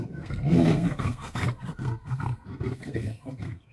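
A lion and a tiger fighting, roaring and snarling: a loud roar just before a second in, then a run of shorter snarls about three a second that die away near the end.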